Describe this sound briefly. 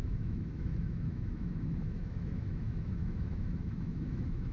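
Cabin noise of a Toyota Avanza 1.3 CVT cruising on a highway: a steady low rumble of tyres, road and engine.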